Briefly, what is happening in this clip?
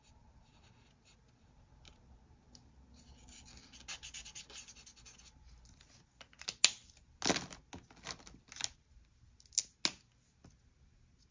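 Ohuhu alcohol markers scratching across paper in short scribbled strokes, faint.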